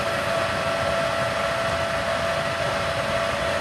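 Steady hum and whir of a switched-on, idling MultiPro Solid 125 A-ST IGBT inverter welder's cooling fan, with a few steady tones over a hiss.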